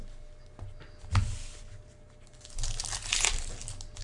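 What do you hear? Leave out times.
Foil trading-card packs crinkling and sliding against each other as they are handled and dealt into stacks, with a few sharp taps as packs are set down.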